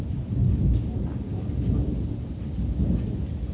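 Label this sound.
thunder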